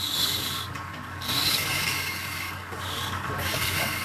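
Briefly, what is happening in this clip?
A hand-held turning chisel cutting a spinning wooden spindle on a lathe: a hissing scrape that comes in several passes with short breaks between them, over the steady low hum of the lathe.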